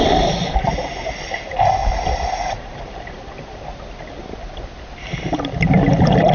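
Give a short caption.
Scuba diver breathing through a regulator underwater: a short hiss on each inhale.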